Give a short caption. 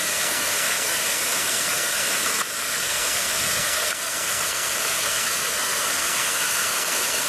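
Steady hiss of falling water, with a few low splashes from a young elephant wallowing in the pool.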